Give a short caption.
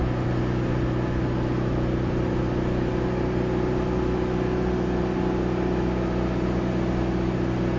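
Diesel engine of a boat travel lift running steadily.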